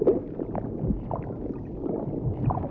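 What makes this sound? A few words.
underwater ambience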